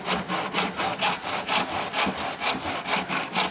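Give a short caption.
Handsaw cutting through a large recycled-plastic drainage pipe.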